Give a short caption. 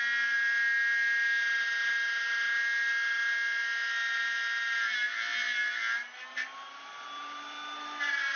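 Table-mounted Performax plunge router with a solid-carbide downcut spiral bit cutting through 3/4-inch MDF as the board is turned on a circle jig: a loud, steady whine.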